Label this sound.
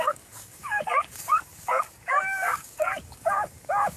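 beagle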